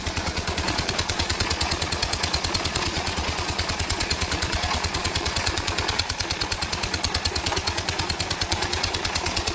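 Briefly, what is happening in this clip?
Engine-driven stone-grinding machine running steadily with a fast, even beat.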